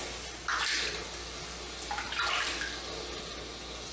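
Water splashed by hand over a hot casting flask standing in a basin, cooling the freshly poured pewter before it is quenched. There are two splashes, about a second in and about halfway through.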